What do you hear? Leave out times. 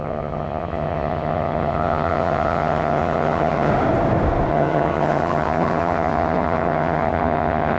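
Subway train running.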